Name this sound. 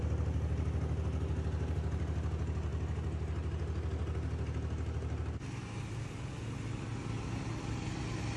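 boat engine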